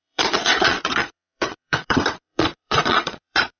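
Cardboard doll box being handled as the doll is slid out: a run of about ten short scraping and rustling sounds, with dead silence between them.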